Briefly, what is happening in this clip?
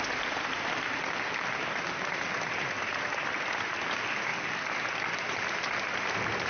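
Audience applauding steadily in a large cathedral, a dense even patter of many hands clapping.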